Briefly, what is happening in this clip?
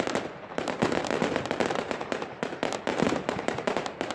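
Aerial fireworks bursting overhead in a continuous rapid string of bangs and crackles.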